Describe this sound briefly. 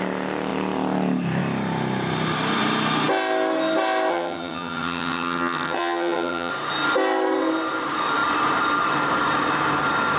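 Two CN diesel locomotives pass close by, their engines running.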